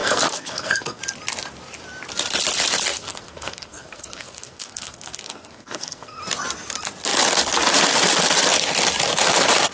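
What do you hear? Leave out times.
A paper bag of fries with seasoning powder being shaken, in three bouts of loud papery rustling.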